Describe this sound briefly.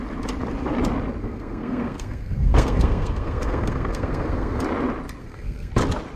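2022 Nukeproof Dissent Comp downhill mountain bike riding down a dirt trail: tyre noise on dirt and rock with frequent sharp clicks and rattles from the bike.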